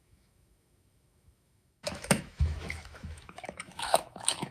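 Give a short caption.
A Black Russian Terrier crunching and chewing a raw cucumber in quick, irregular bites.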